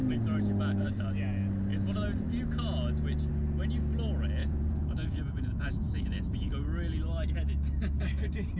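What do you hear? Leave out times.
The turbocharged five-cylinder engine of a Stage 3 Audi RS3 saloon, heard from inside the cabin.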